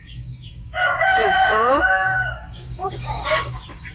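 A rooster crows once, starting a little over half a second in and lasting about a second and a half. Small birds chirp faintly around it.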